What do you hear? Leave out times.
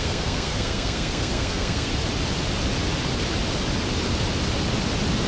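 Steady wind noise on the microphone outdoors: an even rushing hiss with low buffeting.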